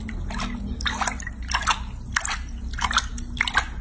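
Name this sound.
monkey chewing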